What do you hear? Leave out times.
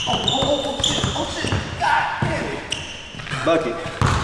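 A basketball dribbled on a hardwood gym floor in a long run of sharp bounces, with short high squeaks from sneakers on the court.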